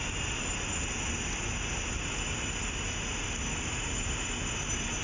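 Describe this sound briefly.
Heald Model 576 gap-bed internal grinder running under power.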